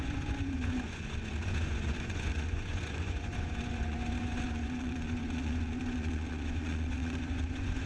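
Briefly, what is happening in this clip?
Lotus Elise engine pulling under load on track, heard from inside the open cockpit over heavy wind and road noise.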